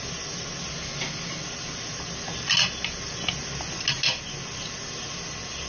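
A plastic scoop clacking lightly against the rim of a plastic mixing bowl a few times as batter is scooped out, over a steady background hiss.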